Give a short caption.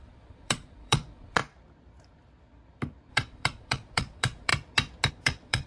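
Brass-headed gunsmithing hammer tapping a roll pin into a CZ P-07 pistol slide to retain the firing pin block.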